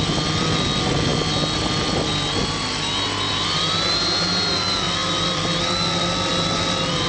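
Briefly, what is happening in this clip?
Octocopter's electric motors and propellers whining steadily, their pitch wavering up and down with throttle changes.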